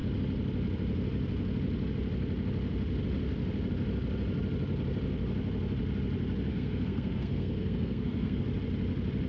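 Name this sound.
motorcycle engine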